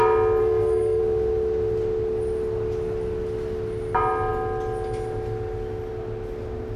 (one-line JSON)
{"title": "Heraklion, Downtown, near Agios Minas Cathedral - bell", "date": "2012-10-28 11:20:00", "description": "striking a bell standing on a pedestal. recorder inside the bell", "latitude": "35.34", "longitude": "25.13", "altitude": "32", "timezone": "Europe/Athens"}